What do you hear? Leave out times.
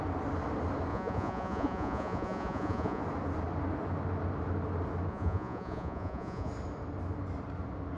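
Steady running noise heard inside an MTR M-Train (Metro-Cammell electric multiple unit) car travelling through a tunnel on the Island Line: a continuous rumble of wheels on rail and the train's drive.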